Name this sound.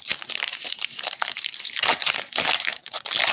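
card pack wrapper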